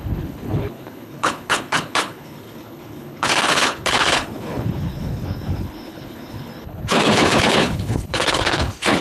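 Gunfire: a quick string of four single shots, then two short bursts of rapid automatic fire from a rifle, then longer bursts from a deck-mounted heavy machine gun in the last couple of seconds.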